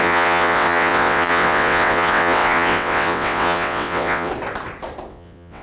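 Audience applauding: a roomful of people clapping, fading out about four and a half seconds in.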